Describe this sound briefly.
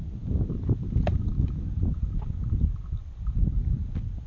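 Wind buffeting a body-worn camera's microphone, an uneven low rumble, with scattered light clicks and knocks and footsteps on pavement.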